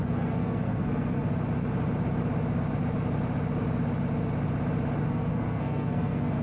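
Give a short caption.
Washing machine running with a steady low hum.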